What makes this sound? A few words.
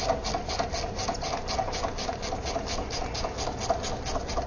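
ratchet wrench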